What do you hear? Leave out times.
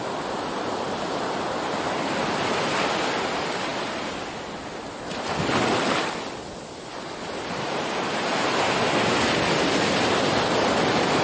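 Small waves washing onto a sandy beach.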